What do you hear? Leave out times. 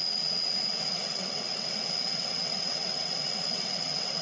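Turbomeca Artouste IIIB turbine of an Aérospatiale SA 315B Lama helicopter running during start-up, a high whine that rises slowly in pitch as the engine and rotor spool up.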